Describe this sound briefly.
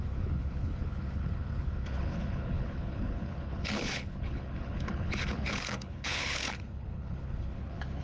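Cordless drill running in several short bursts.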